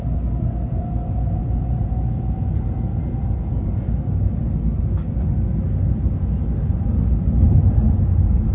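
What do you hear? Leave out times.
Shinkansen bullet train heard from inside the passenger car as it pulls out of the station and gathers speed: a steady low rumble of the running train, with faint electric-motor whines slowly rising in pitch.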